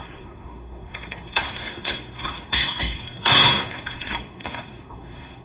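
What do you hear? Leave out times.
A plastic bacon package being pulled open by hand.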